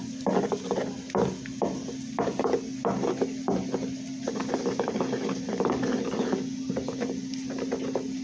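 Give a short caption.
Stone pestle (tejolote) grinding roasted tomatoes and serrano chiles into salsa in a volcanic-stone molcajete.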